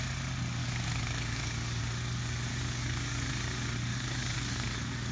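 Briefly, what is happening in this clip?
ATV engine running steadily under load.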